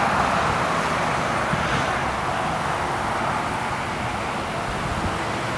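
Steady outdoor background noise: a continuous hiss over a low, unsteady rumble.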